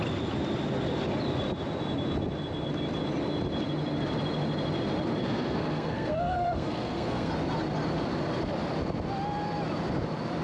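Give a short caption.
Test Track ride vehicle speeding along its outdoor high-speed track: a steady rush of wind and running noise, with a thin whine that slowly rises and falls in pitch.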